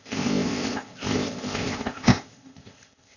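Jack industrial sewing machine stitching faintly in three short runs, with a single sharp click near the end of the third and nothing after it.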